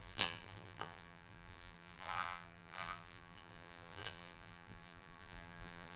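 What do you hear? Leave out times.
Light kitchen handling sounds.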